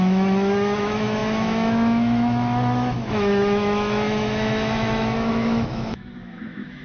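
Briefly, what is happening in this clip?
A race car's engine heard from inside the cabin, revving up through the gears.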